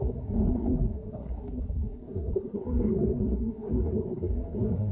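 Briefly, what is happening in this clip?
Muffled underwater sound from a camera held below the surface.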